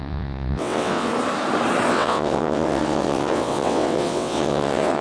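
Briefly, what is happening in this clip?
Passing road traffic with wind buffeting the microphone.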